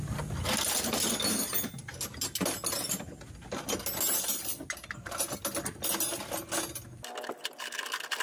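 Metal clinks and light knocks as a turbocharger and its fittings are handled and seated on an Isuzu 4JX1 diesel engine. The clinks come in an irregular run, busiest in the first few seconds.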